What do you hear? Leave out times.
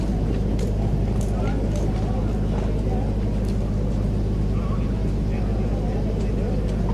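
Open-air ambience: a steady low rumble with indistinct voices in the background.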